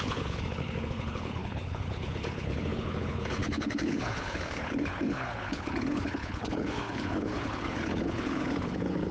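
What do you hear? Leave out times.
Off-road trail motorcycle engine running under uneven throttle on a dirt trail, rising and falling in short surges.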